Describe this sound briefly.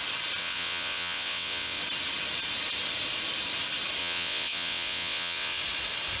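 Steady, loud hiss of steam escaping from a homemade rocket-stove steam boiler running under pressure.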